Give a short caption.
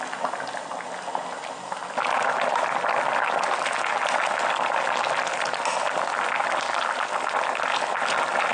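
Gochujang stew boiling hard in a stainless steel pot.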